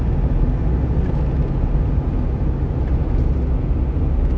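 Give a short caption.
Steady engine and road rumble inside the cab of a 1-ton refrigerated box truck driving at expressway speed.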